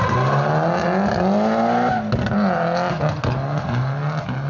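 Drift car's engine revving hard through a corner, its pitch rising and falling with the throttle, dipping briefly about two seconds in and then climbing again, over a steady hiss.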